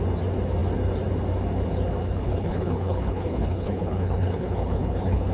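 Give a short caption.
Steady machine hum: a constant low drone with a faint high whine over an even noise, unchanging throughout.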